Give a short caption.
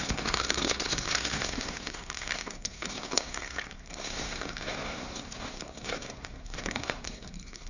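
Dry soap curls crunching and crackling as hands crush them into flakes, in irregular bursts of crisp crunches.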